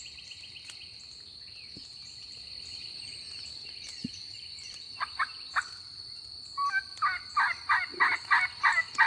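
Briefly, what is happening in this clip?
Turkey yelping.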